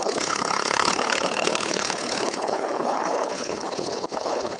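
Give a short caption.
Cessna 680 Citation Sovereign's twin Pratt & Whitney Canada PW306C turbofans running at taxi power as the jet turns on the runway: a steady rushing hiss.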